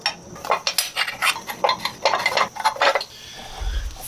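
Irregular metallic clicks and clinks of hand tools and bolts being handled against a motorcycle's aluminium engine case as a cover is refitted, with a low handling rumble near the end.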